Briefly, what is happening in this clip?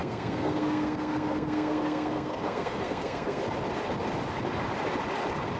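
Express train running at speed, with steady wheel-on-rail noise and clickety-clack, while the WAP-4E electric locomotive's horn sounds in repeated blasts.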